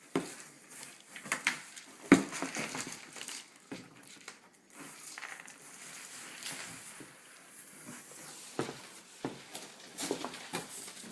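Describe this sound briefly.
A potbelly pig nosing and shoving a cardboard box across carpet.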